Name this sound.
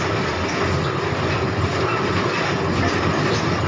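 fabric inspection machine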